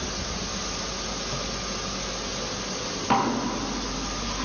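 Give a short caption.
A plastic bucket being fitted by hand onto the bucket holder of a semi-automatic screen printing machine, over a steady hiss.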